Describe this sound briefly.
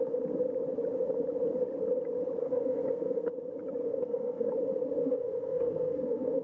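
Muffled, steady rush of river current recorded underwater among the stones of a clear, flowing stream.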